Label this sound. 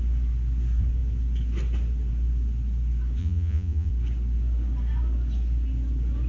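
rumble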